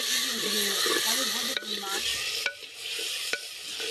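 Sliced onions sizzling in hot oil in a clay cooking pot as a ladle stirs them, just after they go into the tempering of mustard seeds, garlic and green chillies. A few sharp knocks of the ladle against the pot come in the second half, as the sizzle eases.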